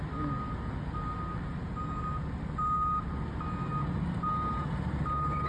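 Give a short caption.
Fire truck diesel engines running.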